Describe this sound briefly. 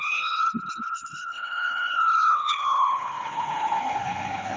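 Spartan Gladiator fire engine running as it pulls out of the station bay.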